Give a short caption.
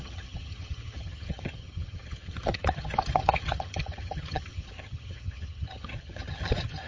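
Mountain bike riding fast down a dirt forest trail: wind rumble on the camera microphone, tyre noise on the dirt, and the bike rattling and clattering.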